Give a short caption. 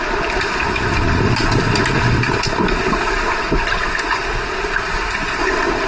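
Underwater sound inside a pool during an underwater hockey game: a steady hiss and hum.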